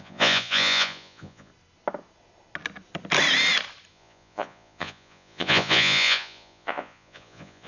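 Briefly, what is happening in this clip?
A cordless power tool with a 10 mm socket spinning bolts out of a VANOS unit's case in about six short bursts, each a brief motor whine, with small clicks and clinks of the loosened bolts and socket between them.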